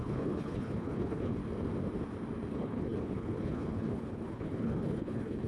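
Honda Dio scooter being ridden, its engine giving a steady drone under wind rush on the camera microphone.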